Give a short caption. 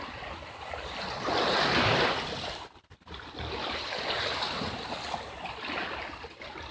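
Sea waves washing in over shore rocks.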